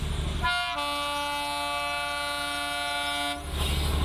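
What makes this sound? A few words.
train horn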